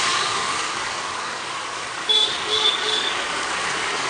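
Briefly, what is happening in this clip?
Street traffic: vehicles go by in slow swells of road noise, three in turn, with a few short horn toots.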